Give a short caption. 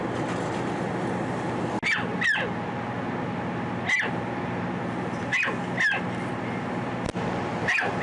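A steady idling engine hum.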